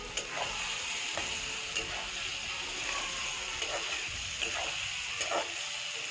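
Chopped boiled eggs and masala frying in oil in a metal kadhai, sizzling steadily while a metal spatula stirs them, scraping and clinking against the pan about once a second.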